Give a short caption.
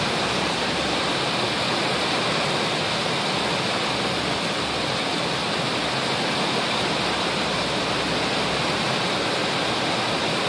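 Heavy monsoon rain pouring steadily, a dense, unbroken hiss of rain on paving, pool water and foliage.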